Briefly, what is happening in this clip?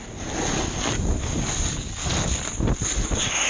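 Wind buffeting the microphone of a camera carried by a snowboarder riding downhill, over the hiss of the board sliding and scraping on snow.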